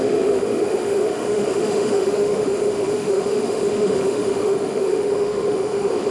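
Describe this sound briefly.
London Underground 1995 Stock tube train pulling out of the platform.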